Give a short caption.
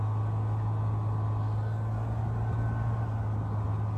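Snowmobile engine running steadily while under way, heard from the driver's seat as a constant low drone.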